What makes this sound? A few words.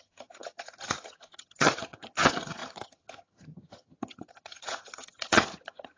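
foil card pack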